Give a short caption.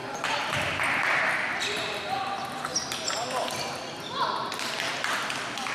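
Table tennis balls clicking off bats and tables in irregular rallies at several tables, each hit with a short high ping, echoing in a large hall over indistinct voices.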